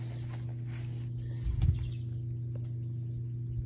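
A steady low hum of a few constant tones, with one dull thump a little under two seconds in.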